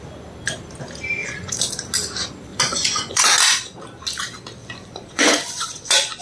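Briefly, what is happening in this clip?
Metal spoon clinking and scraping against a steel tray while food is scooped up and eaten: scattered separate clinks.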